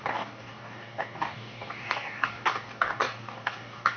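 Hard plastic parts being handled and set down on a tabletop: a string of irregular short clicks and light knocks.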